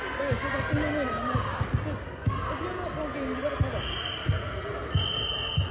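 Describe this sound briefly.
Volleyball thudding off hands and the hardwood sports-hall floor, a series of sharp echoing thumps amid players' voices.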